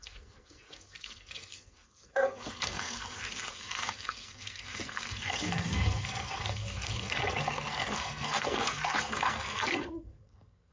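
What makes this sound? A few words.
water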